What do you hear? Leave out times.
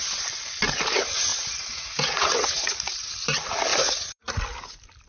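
Catfish pieces sizzling in hot oil and sauce in a steel wok, with a metal spatula scraping and knocking against the wok as they are stirred.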